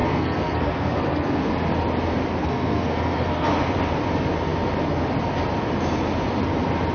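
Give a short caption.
Steady low hum and rumble of room noise with a faint steady whine, no rhythm to it.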